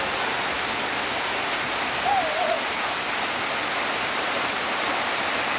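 Steady hiss of heavy rain falling on the ground and vegetation. About two seconds in, a brief wavering voice rises and falls over it.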